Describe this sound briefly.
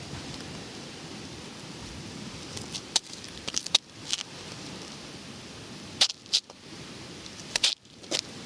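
Stiletto heels of high-heeled pumps striking and scuffing on rough concrete.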